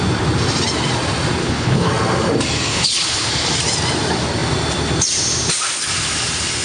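Fully electric extrusion blow molding machine running: steady machine noise with a hiss that stops and starts in sections, and a short falling whine about three seconds in.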